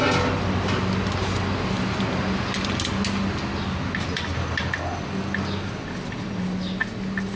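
A metal drain basin rings briefly as it is set down under the rear differential. After that come small, irregular metallic clicks as the differential's drain plug is turned out by hand, over a steady low hum.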